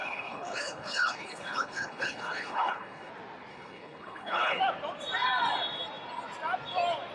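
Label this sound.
whistle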